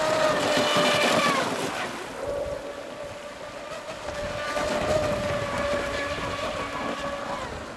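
Electric RC hydroplane at speed: the Neu 2215 brushless motor and propeller give a steady high-pitched whine over the hiss of spray. It rises in pitch at the start, then swells louder about half a second in and again around four and a half seconds in.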